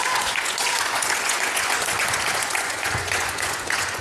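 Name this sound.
applause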